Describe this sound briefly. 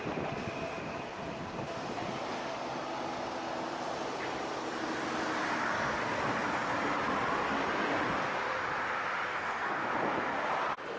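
ČD Railjet passenger train passing, its wheels clattering over rail joints and points.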